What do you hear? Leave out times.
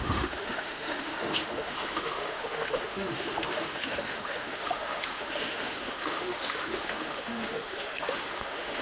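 Shallow forest stream running and trickling steadily.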